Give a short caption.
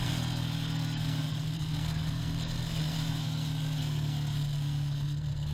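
Motorcycle engine running steadily while riding, its pitch easing down and climbing back up a few times as the speed changes.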